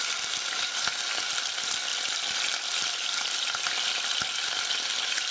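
Ground meat frying in hot oil in a stainless steel saucepan: a steady sizzle with many small spattering crackles, the oil hot enough to spit out of the pan.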